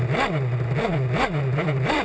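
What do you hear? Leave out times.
Small nitro glow engine of a 1/8-scale off-road RC buggy, heard from on board.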